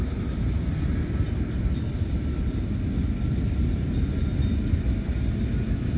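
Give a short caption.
Freight train of empty ore cars rolling past, a steady rumble with a few faint clicks.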